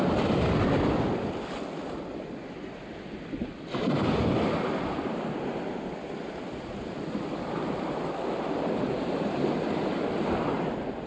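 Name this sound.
ocean surf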